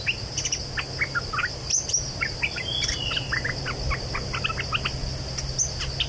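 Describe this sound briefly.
Stripe-throated bulbul calls: many short chirps.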